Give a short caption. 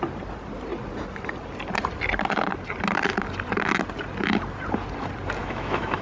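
Goat close to the microphone: irregular crackling and small knocks throughout.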